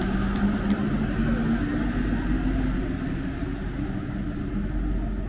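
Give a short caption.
Alstom MP-05 rubber-tyred metro train running on Paris Métro Line 14.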